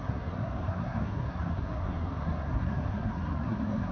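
Steady low background rumble, with no distinct events.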